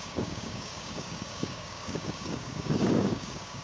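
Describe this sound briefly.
Large four-wheel-drive tractor's diesel engine running steadily under load as it pulls a tile plow through dry, hard soil. A few short low thumps stand out over the engine sound.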